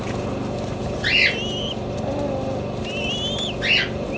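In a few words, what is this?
dove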